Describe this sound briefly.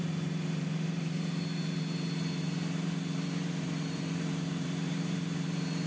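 Piper Seneca piston engine noise heard from inside the cabin in flight: a steady, even drone with a constant low hum and a faint high whine, holding the same power throughout.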